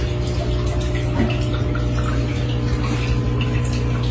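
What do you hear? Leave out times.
Water dripping and trickling in an aquarium.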